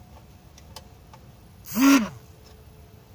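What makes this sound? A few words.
ratchet wrench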